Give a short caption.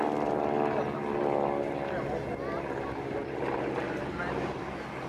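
A propeller-driven light aircraft flies past with its piston engine droning steadily.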